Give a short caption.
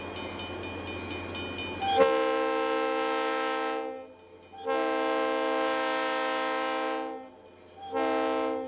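Rio Grande diesel freight locomotives approaching with a steady engine drone.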